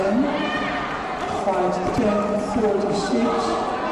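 Voices echoing in a large sports hall, with a single thud about two seconds in. A loudspeaker announcement begins near the end.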